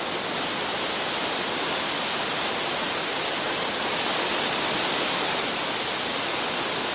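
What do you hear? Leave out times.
Ratera waterfall pouring over rocks: a steady, even rushing of falling water.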